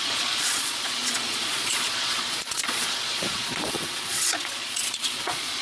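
Small metal hardware and wooden pieces being handled and set down on a workbench: scattered sharp clicks and clinks of L brackets and screws over a steady hiss.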